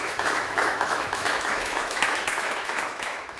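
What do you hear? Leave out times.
Audience applauding.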